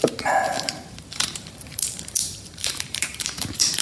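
Thin plastic crinkling with scattered sharp clicks as a clear phone case and its plastic wrapping or protective film are handled.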